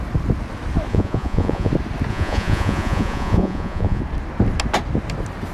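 Heavy, uneven rumble of wind and clothing rubbing on a handheld camera's microphone, with a few sharp clicks about five seconds in.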